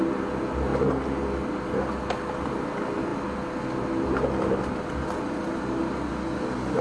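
High-pressure drain jetter running steadily, its engine-driven pump droning with rushing water as the jetting hose and turbo drill nozzle work through a clogged rainwater downpipe.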